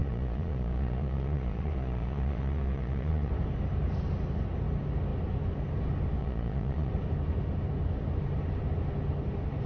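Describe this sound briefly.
Steady drone inside the cab of a Mercedes Actros lorry cruising on a motorway: diesel engine hum mixed with road and tyre noise, heaviest in the low range and unchanging throughout.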